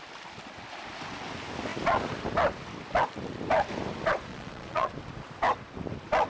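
Dalmatian barking repeatedly, about eight short, loud barks starting some two seconds in, over the rush of surf breaking over the rocks and wind on the microphone.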